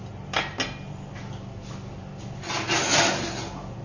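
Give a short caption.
Kitchen clatter: a cleaver and a metal dish knocking against a wooden chopping board. There are two knocks.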